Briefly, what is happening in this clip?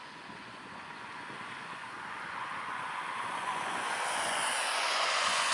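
Dassault Falcon 2000EX business jet landing. The whine of its two Pratt & Whitney PW308C turbofans grows as it comes in over the runway and touches down.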